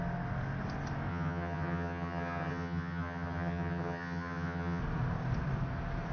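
Subaru Impreza's flat-four engine running steadily under way, heard inside the cabin over road and tyre rumble, its pitch drifting up and down a little.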